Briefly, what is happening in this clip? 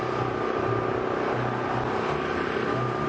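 A car engine running close by, over a dense, steady background noise.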